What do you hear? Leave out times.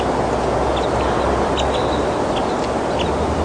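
Pygmy nuthatches giving many short, high chirps, scattered irregularly, over a steady background hiss.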